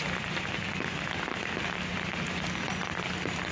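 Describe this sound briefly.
Steady rain falling on wet pavement and leaves.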